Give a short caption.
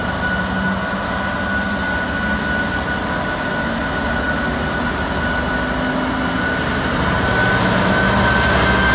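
GB Railfreight Class 66 diesel locomotive hauling a container train, its EMD two-stroke V12 engine growing steadily louder as it approaches.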